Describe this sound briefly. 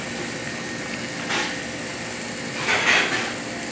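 A few short clatters of cookware and utensils.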